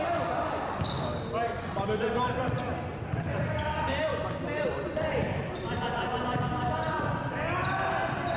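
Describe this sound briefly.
Indoor basketball game in a large, echoing gym: a basketball bouncing on the wooden court and players calling out to each other throughout.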